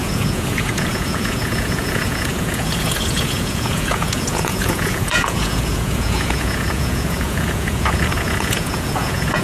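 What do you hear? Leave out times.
A metal ladle knocks and scrapes against a frying pan and plate as cooked meat is spooned out, with a few sharp clinks spread through.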